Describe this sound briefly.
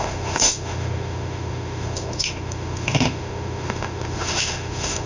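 Small plastic toy pieces and plastic packaging handled by hand: scattered light clicks and taps.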